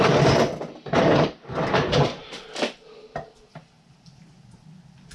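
Kitchen handling noise during rib prep: a quick run of rustling, scraping bursts that stops about three seconds in, then two light clicks and a faint low hum.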